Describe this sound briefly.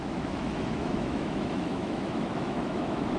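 Ocean surf rushing steadily as waves break.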